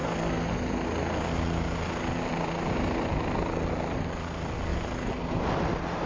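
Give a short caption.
Helicopter flying overhead.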